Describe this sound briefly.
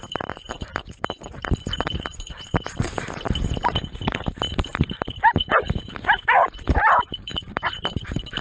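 Hunting hound crashing through brush and leaf litter in pursuit of a wild boar, heard from a camera on the dog itself: dense, irregular rustling, snapping and knocking.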